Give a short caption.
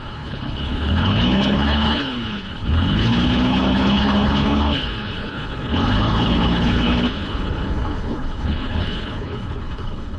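ATV engines running on a gravel track.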